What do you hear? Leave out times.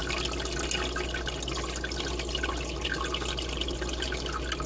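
Steady splashing and bubbling of water streaming into an aquarium tank from its inflow, over a steady low hum.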